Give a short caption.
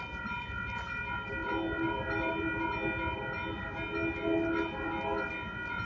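Railroad crossing warning bell ringing steadily as the crossing gates come down. Over it, the horn of an approaching Union Pacific freight locomotive sounds.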